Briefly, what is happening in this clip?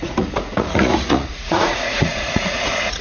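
Kitchen clatter: a long run of clinks, taps and knocks from dishes, cutlery, jars and a spoon being handled on a counter.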